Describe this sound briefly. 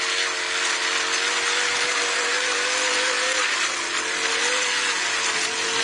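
A petrol brush cutter's engine revs up to a steady high speed, driving a cultivator attachment whose tines churn firm, dry soil.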